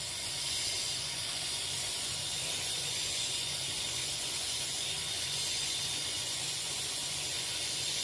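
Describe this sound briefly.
Steady, even hiss with a low hum beneath it from a diamond laser cutting machine at work on a CVD diamond tool.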